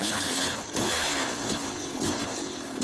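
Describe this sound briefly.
Two-stroke Yamaha YZ250 dirt bike engine revving up and down in repeated throttle blips.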